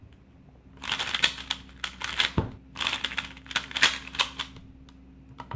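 QiYi Valk 3 speed cube turned at full speed while drilling algorithms: rapid plastic clicking and clacking of the layers. After a short lull it runs from about half a second in to about four and a half seconds in, with a couple of brief breaks and one low knock partway through.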